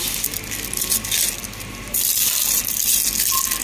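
Crackly rustling and crinkling of thin plastic produce bags, as bagged bananas are handled, louder for a moment a little past halfway. Two short beeps sound, one right at the start and one near the end.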